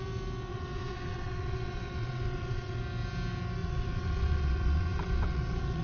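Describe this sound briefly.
Electric trolling motor on a bass boat whining steadily.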